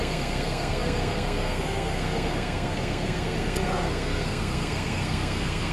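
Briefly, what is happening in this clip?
Jet aircraft on the apron idling, a steady rumble under several steady whining tones.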